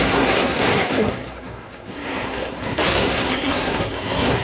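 Clear plastic mattress wrapping rustling as it is pulled away and handled. It comes in two bouts: one that dies down about one and a half seconds in, and another from about three seconds in.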